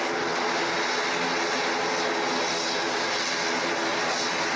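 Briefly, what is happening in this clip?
ATR 72 twin turboprop engines running as the aircraft taxis: a loud, steady propeller drone with a high engine whine.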